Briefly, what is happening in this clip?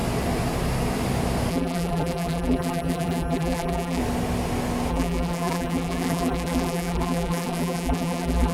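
Automated TIG welding rig with cold-wire feed and rotary table running during a weld: a steady machine hum with one constant tone.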